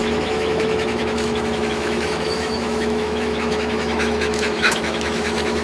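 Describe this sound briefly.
Police detector dogs panting steadily as they sit on leash, over a steady low hum.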